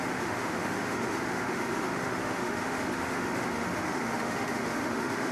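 Generac portable generator's engine running at a steady speed with a constant low hum, under light load while it charges a battery power station.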